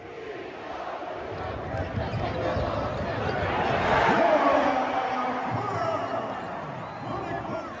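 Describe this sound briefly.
Basketball game sound in a large arena: a ball dribbling on the hardwood against crowd noise.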